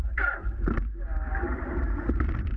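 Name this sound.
rowing boat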